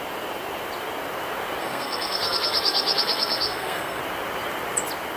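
A songbird's trill: one level run of rapid, evenly spaced high notes lasting about two seconds. A single short high chip follows near the end, over a faint steady outdoor hiss.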